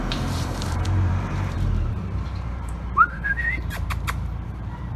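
A person whistling once, a short rising whistle a little after three seconds in, over a low background rumble.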